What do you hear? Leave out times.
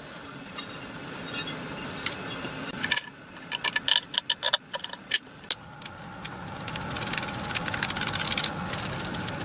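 Small steel parts, screws and hand tools clinking and tapping against metal as they are handled and fitted, over a steady low hum. The sound breaks off and changes abruptly several times.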